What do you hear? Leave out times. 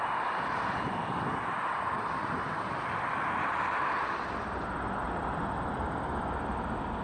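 Jet aircraft engines running at an airport: a continuous rushing noise from passing regional jets and a business jet.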